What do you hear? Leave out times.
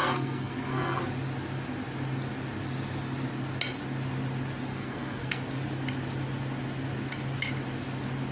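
A knife clicking now and then against a ceramic plate as a soft steamed cake is sliced.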